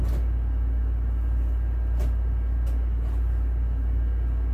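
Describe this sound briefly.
A steady low hum, with a few faint taps and knocks as wet clothes are lifted into the spin tub of a twin-tub portable washing machine and its plastic lid is handled.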